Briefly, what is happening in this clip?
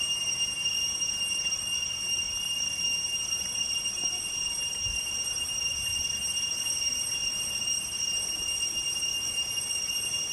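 Cicadas in the trees singing in a steady, unbroken high-pitched whine made of several constant tones, a sound that can pass for electrical buzzing.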